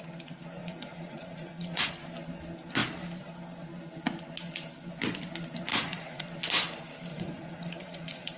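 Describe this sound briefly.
Logs burning in a fireplace, crackling with irregular sharp pops and snaps, sometimes two or three in quick succession, over a faint steady hum.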